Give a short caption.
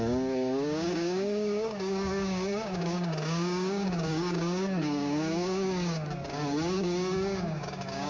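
Dirt bike engine revving hard as it is ridden along a trail, its pitch climbing and dropping again and again with the throttle.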